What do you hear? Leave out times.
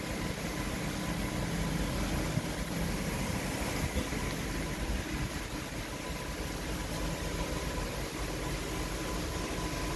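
Bus engine idling steadily: a low rumble with a faint steady whine over it.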